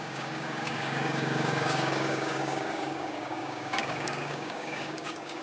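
A vehicle engine running steadily, a little louder about two seconds in, with a single metallic click about four seconds in.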